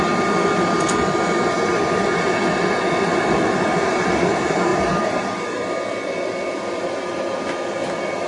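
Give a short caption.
Kirby Heritage II Legend upright vacuum running steadily with a constant whine, vacuuming felt floor padding.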